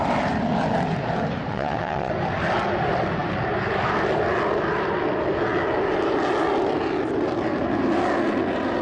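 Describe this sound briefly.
Sukhoi Su-37 fighter's twin jet engines heard from the ground as it manoeuvres overhead: a loud, continuous jet noise with a pitch that drifts slowly up and down.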